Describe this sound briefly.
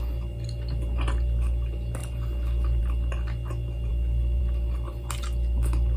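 A person chewing and biting food close to the microphone, with small clicks and wet mouth sounds while eating by hand.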